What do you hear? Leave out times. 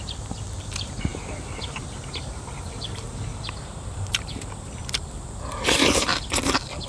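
Close-miked eating of braised beef rib with aged kimchi: light clicks of chopsticks and chewing.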